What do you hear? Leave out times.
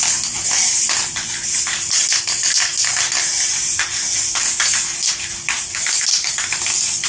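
Aerosol spray paint cans hissing in spurts, mixed with rapid clicking and rattling.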